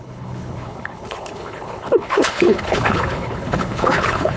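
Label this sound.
dog splashing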